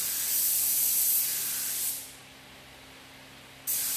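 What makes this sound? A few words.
spray gun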